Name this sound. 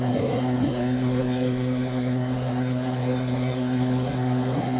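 boat engine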